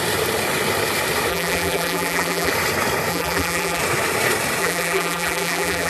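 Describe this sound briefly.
Sand-and-water slurry gushing steadily from a sand pump's discharge pipe and pouring into muddy water, heard together with a steady engine drone.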